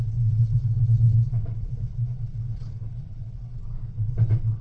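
Merseyrail Class 777 electric train running at speed, heard from inside the carriage: a steady low rumble with a few short knocks, the loudest near the end.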